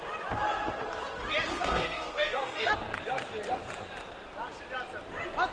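Voices shouting in a boxing arena, from the crowd and the corners, during an amateur bout. A few sharp thuds from the ring cut through the shouting, the loudest about one and a half seconds in.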